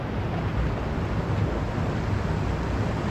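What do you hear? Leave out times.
Mountain stream rushing over rocks and small cascades, a steady full rushing of water.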